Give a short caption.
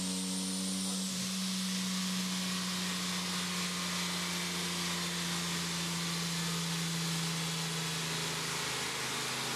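Turbocharged Nissan Z31's engine running on a chassis dyno, held at steady speeds.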